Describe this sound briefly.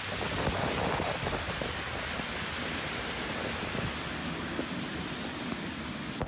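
Tyres of passing cars hissing through wet slush on a city street under falling rain and wet snow, a steady wash of noise.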